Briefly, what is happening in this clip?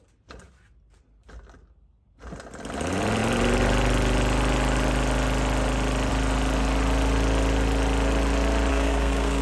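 A Morton M5 five-cylinder four-stroke scale model radial engine.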